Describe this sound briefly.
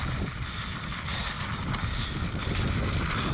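Wind rushing over an action camera's microphone as a mountain bike descends a dry dirt trail, mixed with the tyres rolling and skidding over the dirt.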